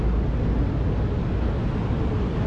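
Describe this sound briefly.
Floodwater rushing through an open sluice gate, a steady loud churning of water.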